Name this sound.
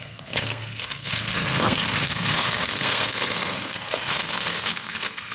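leaf rustling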